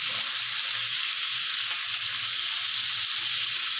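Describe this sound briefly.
Marinated chicken pieces sizzling steadily in hot oil in a non-stick frying pan.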